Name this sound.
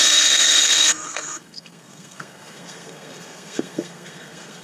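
power sander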